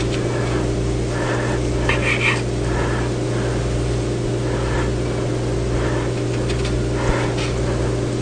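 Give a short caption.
A long slicing knife sawing back and forth through smoked beef brisket on a cutting board.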